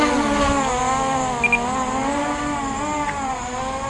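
Blade Mach 25 quadcopter's motors and propellers spooling up with a sharply rising whine at takeoff, then a steady buzzing hum that wavers slightly in pitch as it hovers, running on its stock 3-cell lipo. Two short beeps about one and a half seconds in.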